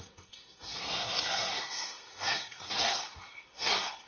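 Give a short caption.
A few isolated keyboard and mouse clicks while code is edited.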